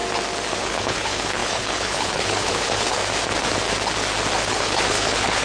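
A steady, even hiss, with a few faint clicks.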